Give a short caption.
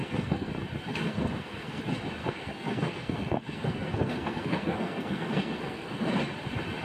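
Passenger train running at speed, heard from an open coach doorway: a loud, steady rumble of the wheels on the rails with a constant clatter running through it.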